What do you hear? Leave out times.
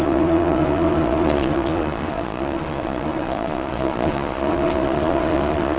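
Tour coach driving along, heard from inside the cabin.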